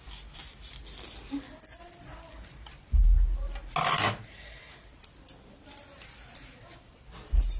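Small metal sewing machine shuttle parts clinking and rattling as they are handled and worked with a screwdriver during disassembly for cleaning, with scattered light clicks. A low thump about two and a half seconds in is followed by a short metallic rattle, and a second thump and rattle come near the end.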